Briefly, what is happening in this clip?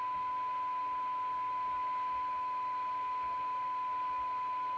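Steady 1 kHz test tone with light hiss from a Midland 3001 FM CB radio's speaker: the signal generator's modulation is being received and demodulated while the receiver's IF transformers are aligned.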